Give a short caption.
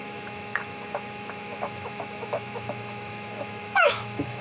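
Steady electrical mains hum on the recording.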